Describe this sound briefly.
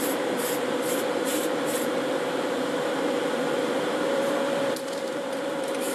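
Aerosol spray paint can hissing in many short bursts, grouped in runs with brief pauses, over the steady running and constant hum of the spray booth's exhaust fan.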